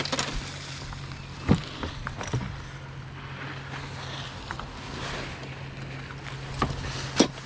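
Several sharp knocks and thumps against a fiberglass bass boat's deck and hatches as a just-caught largemouth bass is handled, over a steady low hum.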